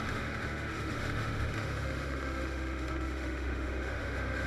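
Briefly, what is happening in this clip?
Motorcycle riding at cruising speed: engine running with heavy wind rumble on the microphone.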